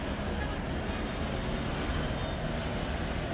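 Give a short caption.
Steady parking-lot traffic noise from cars.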